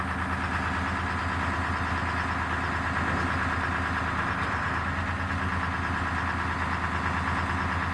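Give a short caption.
1979 P&H 430 ATC truck crane's chassis engine running steadily, driving the hydraulic outriggers through its power steering circuit.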